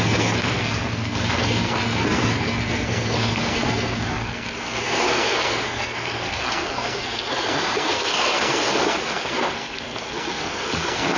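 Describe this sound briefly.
Lake water lapping and wind on the microphone, with the steady hum of a distant motorboat engine.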